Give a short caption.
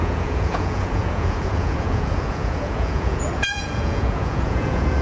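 Street traffic noise as an articulated tram approaches along the track and runs past close by.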